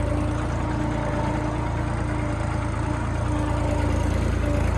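Tractor diesel engine running steadily as the tractor drives across the field, heard from the driver's seat.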